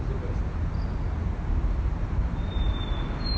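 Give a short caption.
Street ambience: a steady low traffic rumble.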